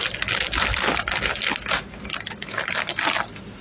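Clear plastic hive cover sheet crinkling and crackling as it is peeled back off the wooden top bars of the frames, in quick irregular crackles that die away near the end.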